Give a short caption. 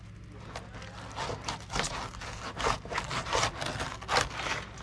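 Fillet knife scraping and slicing along a triggerfish fillet, separating it from its tough skin against a cutting board: a run of short, irregular rasping strokes. A steady low hum runs underneath.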